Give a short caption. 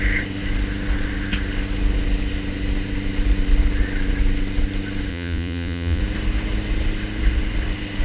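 Steady hum of the towing motorboat's engine heard from behind on the tow line, with low wind rumble on the microphone and the hiss of water rushing under the board.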